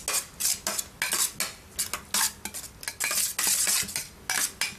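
Metal kitchen tongs clinking against a stainless steel bowl as chopped chicken is tossed in its marinade: a quick, irregular run of sharp metallic clicks.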